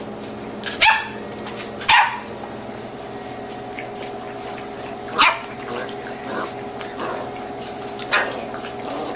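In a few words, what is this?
puppy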